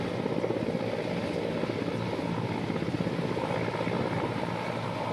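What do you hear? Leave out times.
Large helicopter hovering low over water with a slung firefighting water bucket, its rotor and turbine noise loud and steady.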